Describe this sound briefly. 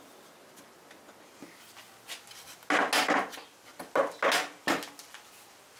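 Black rubber mallet striking the wooden rail of a Broyhill Brasilia dining table: two runs of quick blows.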